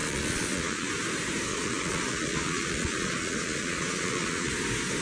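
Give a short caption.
Rushing stream water pouring over stones: a steady, even rush with no breaks.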